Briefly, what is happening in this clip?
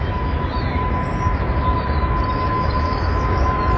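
Twin-engine widebody jet airliner taking off at full thrust.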